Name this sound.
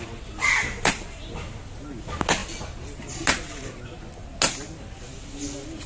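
stick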